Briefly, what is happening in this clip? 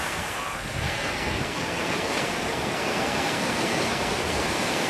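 Small sea waves breaking on a sandy beach.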